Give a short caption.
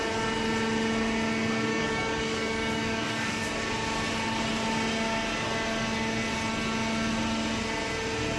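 Hydraulic power unit of a waste paper baler running.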